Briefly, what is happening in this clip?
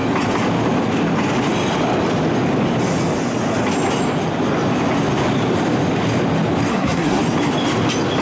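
Freight train of enclosed autorack cars rolling past close by: a steady rumble of steel wheels on rail, broken by occasional clicks and short high-pitched wheel squeals.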